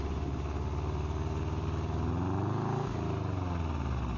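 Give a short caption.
Subaru Impreza WRX STi's flat-four boxer engine being free-revved while the car stands still, heard at the tailpipe. A few quick throttle blips come first.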